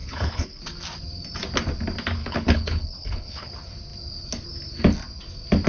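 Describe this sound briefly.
Irregular clicks, knocks and rattles of a fuel pump assembly being handled and prised apart by hand, with a steady high-pitched tone underneath.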